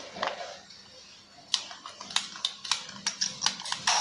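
A dozen or so sharp clicks and taps as the opened cordless drill's motor, gearbox and switch are handled. Near the end the drill's small DC motor switches on suddenly and runs steadily with a high whine, a test run of the motor.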